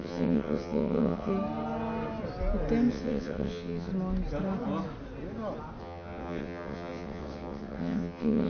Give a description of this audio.
wednesday afternoon, sitting outside, drinking espresso, reading poem Pošast ali Metulj? (Mostru o pavea?) by Pier Paolo Pasolini